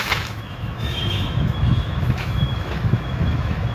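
Steady low background rumble, with a faint, thin, high-pitched tone held for about two and a half seconds and a short hiss just after the start.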